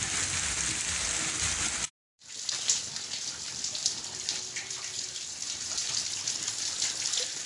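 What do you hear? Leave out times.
Heavy rain pouring onto a paved street, a dense steady hiss.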